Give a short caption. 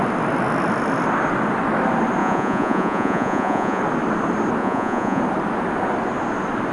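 Jet airliner engines, a steady rushing noise that slowly grows louder.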